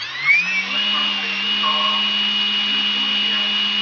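EMAX GT4030 brushless motor run through its ESC under radio throttle, spinning up over about the first second and then holding a steady whine.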